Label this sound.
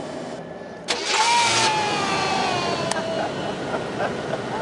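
car engine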